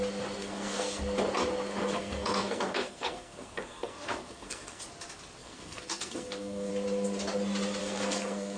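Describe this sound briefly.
Dishes and metal utensils clinking and clattering at a kitchen sink.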